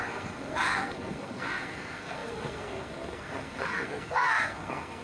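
Crows cawing, a harsh call every second or so, the loudest at the start and about four and a half seconds in.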